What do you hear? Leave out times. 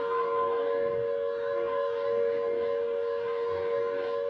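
Federal Signal Thunderbolt 1003 siren sounding a steady alert tone as its horn rotates.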